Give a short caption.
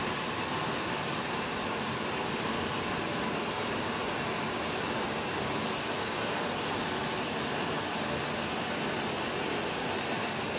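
ASi Autobeam MK3 automatic hand dryer blowing, a steady loud rush of air.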